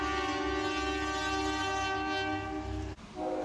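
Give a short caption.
Train horns sounding in several short clips.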